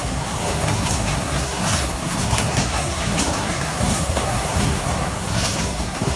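Small Christmas amusement-train ride running along its track, heard from aboard: a steady low rumble with irregular clicks and rattles.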